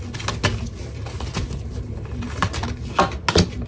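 Tarot cards being handled and one laid down on a wooden table: faint scattered clicks of the cards, then a few sharper taps near the end as the card goes down.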